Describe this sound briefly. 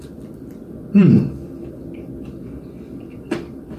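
Eating sounds from a person chewing a chicken wing.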